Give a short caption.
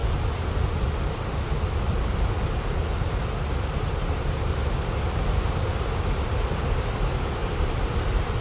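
Water spilling over a low dam's weir and churning on the rocks below: a steady, unbroken rush of falling water.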